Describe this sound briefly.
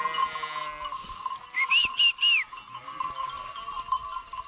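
Sheep bleating a few times in a pen, mixed with short high-pitched whistling sounds.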